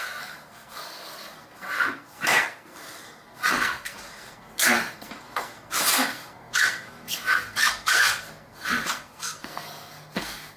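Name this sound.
footwork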